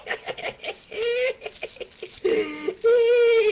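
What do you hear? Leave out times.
A man laughing hard.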